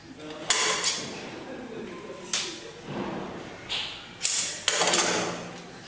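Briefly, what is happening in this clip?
Gold lace border and cloth rustling as they are handled on a sewing table, with several short snips and scrapes of tailor's scissors trimming loose threads.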